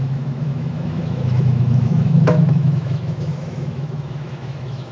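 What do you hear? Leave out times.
Honeybees buzzing in flight around an open top bar hive.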